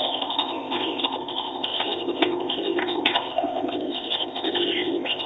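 Feral rock pigeons cooing low, with a louder coo just after the start and another about three and a half seconds in, over faint high bird chirps and a few sharp clicks.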